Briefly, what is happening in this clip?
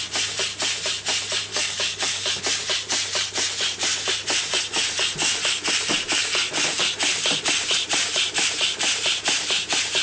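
Schoenner Lipsia toy steam engine running steadily.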